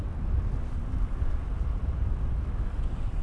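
Wind buffeting an action-camera microphone while riding an electric mountain bike: a steady, loud, low rumble.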